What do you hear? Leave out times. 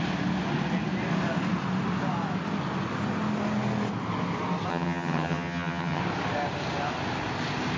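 A field of Pure Stock race cars running together around a short oval, their engines making a steady, dense drone that rises and falls a little as the pack goes round.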